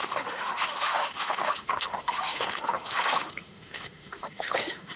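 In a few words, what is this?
water splashing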